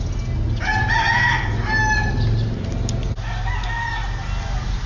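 A rooster crowing: one long call starting about a second in and lasting nearly two seconds, then a shorter, fainter call a few seconds in, over a steady low rumble.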